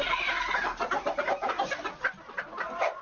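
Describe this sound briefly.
Flock of Gray Japanese Bantam chickens clucking continuously, with roosters crowing a few times over the chatter.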